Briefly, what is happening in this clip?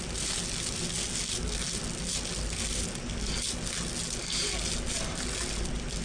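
Plastic cling film crinkling and crackling as it is pulled and crumpled over a face, a dense run of short crackles.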